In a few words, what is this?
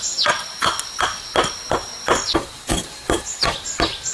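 chopping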